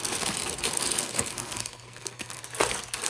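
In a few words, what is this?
handling noise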